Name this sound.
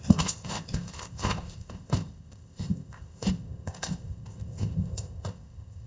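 slime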